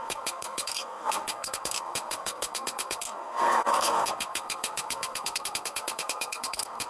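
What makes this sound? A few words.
hammer on anvil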